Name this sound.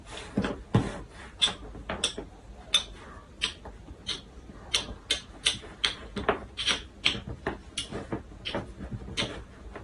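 jigsaw puzzle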